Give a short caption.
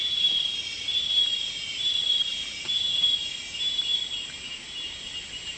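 A steady, high-pitched drone of forest insects.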